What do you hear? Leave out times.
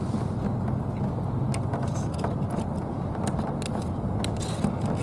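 Small knife blade scraping and clicking against the inside of a razor clam shell, an irregular string of short ticks and scrapes, as the clam's muscles and membrane are cut free from the shell. A steady low background noise runs underneath.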